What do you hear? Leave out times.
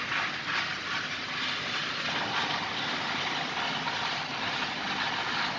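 Plastic tape plant line running.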